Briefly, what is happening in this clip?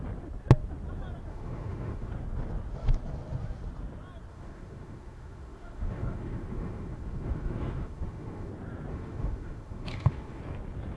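Wind rumbling on the camera microphone, with faint, indistinct voices and a few sharp clicks.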